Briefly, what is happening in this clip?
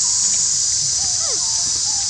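Steady high-pitched drone of a chorus of insects. Over it come short repeated chirps and a few falling squeaks from animals.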